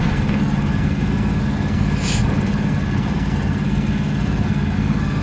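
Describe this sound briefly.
Semi-truck's diesel engine idling steadily, heard from inside the cab.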